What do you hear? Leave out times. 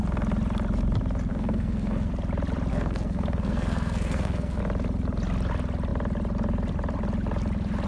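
A small boat's motor running steadily, with water washing along the hull.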